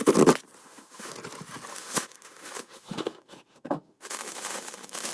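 Cardboard mailer being torn open along its tear strip, in irregular ripping rasps with a few sharp clicks, followed near the end by the crinkling of a clear plastic bag as the contents are pulled out.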